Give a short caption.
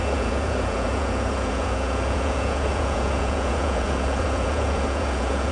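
Triumph Explorer motorcycle engine running at a steady engine speed, its hum holding level under a steady rush of noise.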